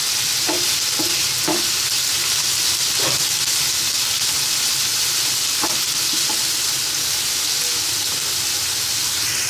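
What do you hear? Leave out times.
Chopped onions frying in hot oil in a frying pan, a steady sizzling hiss as they cook toward light brown.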